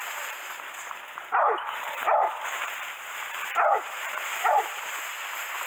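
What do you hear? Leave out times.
A boar-hunting hound barking out of sight: five short, loud barks at uneven intervals.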